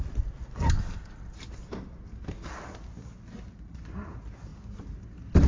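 Irregular footsteps and knocks from someone walking through a glass patio door, with one louder thump near the end.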